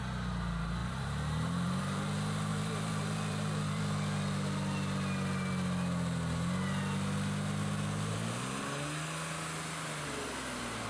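Mercedes G-Class off-roader's engine revving under load as it crawls through mud and water, its pitch rising about one and a half seconds in, holding, climbing again and dropping back near the end. A steady hiss of wheels churning mud runs under it.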